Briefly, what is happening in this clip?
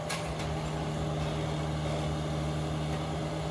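Hyundai 55W-9A wheeled mini excavator's diesel engine running steadily under hydraulic load while it digs a trench, with scattered sharp knocks as the bucket works the soil.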